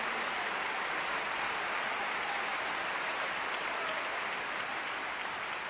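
Audience applauding, a dense steady clapping that begins to fade away near the end.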